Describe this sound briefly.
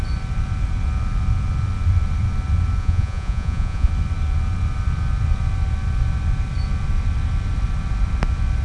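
Skyhunter FPV plane's electric motor and pusher propeller whining steadily at cruise throttle, with several steady high tones, over a heavy low rumble of wind noise.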